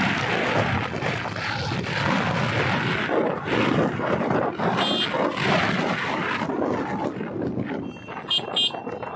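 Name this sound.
wind noise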